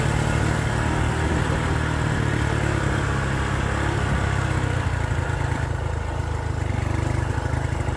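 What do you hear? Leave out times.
Motor scooter engine running as it carries riders along, with a heavy wind rumble on the microphone.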